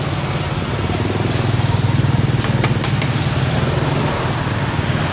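A steady low engine hum, like a motor running nearby, with a few sharp clicks about halfway through.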